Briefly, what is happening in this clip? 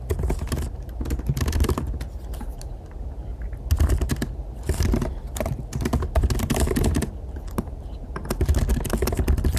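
Computer keyboard being typed on, fast runs of key clicks broken by short pauses.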